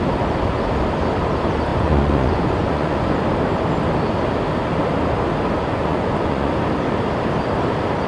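383 series electric train running, a steady rumble of wheels on rail heard from far off.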